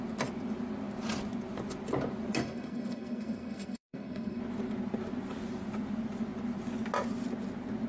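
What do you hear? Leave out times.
Wrench and hands working a Honda Integra's rear brake line fitting and its retaining clip: scattered light metallic clicks and clinks over a steady low hum.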